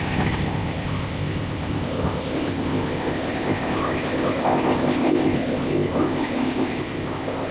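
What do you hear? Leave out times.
A pair of NSW 42 class diesel-electric locomotives, 42103 and 42107, with EMD two-stroke V16 engines, approaching and passing at speed.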